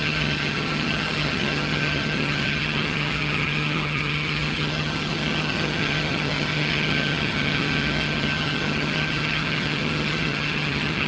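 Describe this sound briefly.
Small gas engine of a Groundhog HD99 post hole auger running steadily under load while the auger drills a post hole.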